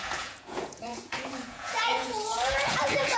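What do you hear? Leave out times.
Young children's voices during play, chattering and calling out without clear words.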